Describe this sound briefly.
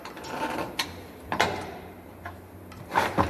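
Wrench turning a bolt on a grounding lug fixed to a galvanized steel cable tray: irregular metal clicks and knocks.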